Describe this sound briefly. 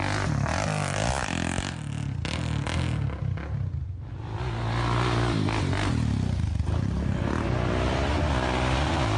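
ATV engines revving hard on a dirt trail, the pitch climbing and dropping with each burst of throttle.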